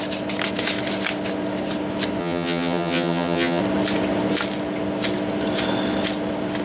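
Hands handling paper and a plastic zip bag: light crinkles and quick clicks scattered throughout, over a steady background hum.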